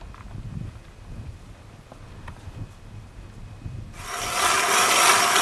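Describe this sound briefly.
Ice auger boring a hole through the lake ice.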